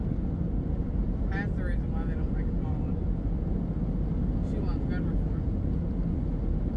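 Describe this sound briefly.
Steady low rumble of road and engine noise inside a car driving at highway speed, with faint snatches of speech now and then.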